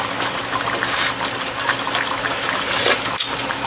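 Pork humba simmering in an aluminium pot, the cornstarch-thickened sauce bubbling with small steady pops and crackles. One sharp click sounds near the end.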